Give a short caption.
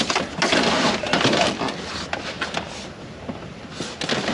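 Handling noise from a portable air conditioner and its ducting hoses being shoved into a tent corner.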